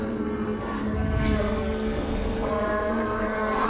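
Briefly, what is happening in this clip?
Moto2 racing motorcycles' Triumph 765 cc three-cylinder engines running on track, several engine notes overlapping.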